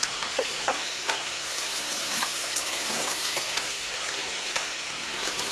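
Water sprinkling from a watering can onto a planted shrub and its soil: a steady patter of drops with many small splashes, a little louder near the end.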